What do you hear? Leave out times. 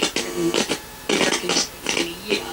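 A faint voice from an AM broadcast station, received by a galena crystal set and played through a small powered speaker, talking in short phrases while the crystal detector is adjusted by hand.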